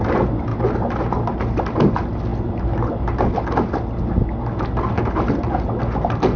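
A small dog paws at shallow water in a plastic kiddie pool, making quick, irregular splashes that settle near the end. A steady low hum runs underneath.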